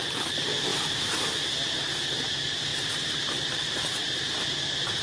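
Insects droning steadily at one high pitch, with faint scattered ticks and rustles.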